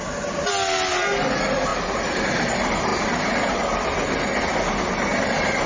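Electric freight locomotive giving one horn blast of about a second, several tones together falling in pitch as it passes close. It is followed by the steady rumble and clatter of covered freight wagons rolling by.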